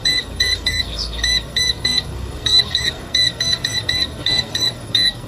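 Power XL Vortex air fryer's touch control panel beeping with each tap as the temperature is stepped down: short high beeps, about four or five a second, in runs broken by brief pauses.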